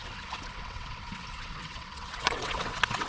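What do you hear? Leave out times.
A small hooked fish splashing at the water's surface as it is reeled in to the side of the boat.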